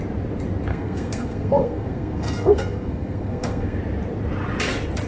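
Metal serving tongs clicking and tapping against a glass baking dish and a plate while a stuffed pepper is lifted out and served: a few light, separate taps with a faint scrape or squeak between them, the loudest near the end.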